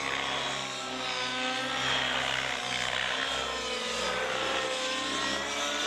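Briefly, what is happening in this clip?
Align T-REX 700 radio-controlled helicopter with a YS .91 nitro engine in flight. The engine-and-rotor whine rises and falls in pitch as it manoeuvres and passes.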